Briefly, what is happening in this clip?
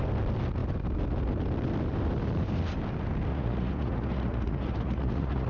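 Freefall wind rushing over a skydiver's camera microphone: a loud, steady roar of noise, heaviest in the low end.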